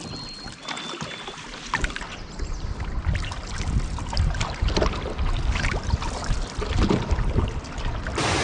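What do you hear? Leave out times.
Canoe paddling: a wooden paddle splashing and dripping in calm water, with scattered knocks.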